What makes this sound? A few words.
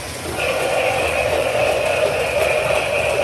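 toy train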